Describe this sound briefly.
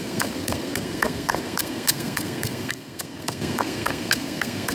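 Wooden pestle pounding salt, red chilies and garlic in a mortar.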